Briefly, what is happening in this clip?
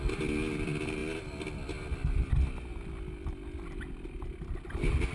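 2005 Yamaha YZ250 two-stroke dirt bike engine under way, its pitch rising and falling again and again as the throttle is worked. Knocks and rattles from the bike over rough ground come through now and then.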